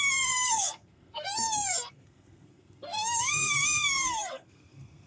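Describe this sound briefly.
Newborn kitten crying.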